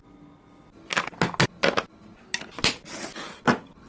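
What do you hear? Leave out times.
Kitchen food-prep handling: a long string of sharp clicks and knocks from utensils and containers, with stretches of rustling and scraping.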